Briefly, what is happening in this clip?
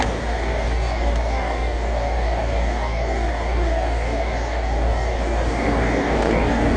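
Steady hum and air rush of a running outdoor central air-conditioner condensing unit, its compressor and fan going without change.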